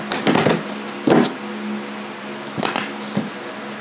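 Tarot cards being handled and shuffled on a cloth-covered table: a series of short, irregular clicks and slaps as the stacks are tapped and pushed together, over a faint steady hum.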